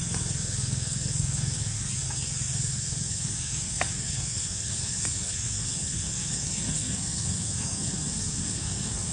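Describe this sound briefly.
Steady outdoor background noise: an even high hiss over a low rumble.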